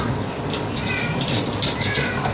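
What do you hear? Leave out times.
Cumin seeds and asafoetida crackling in hot oil in a pressure cooker on a gas stove, a quick run of sharp pops throughout.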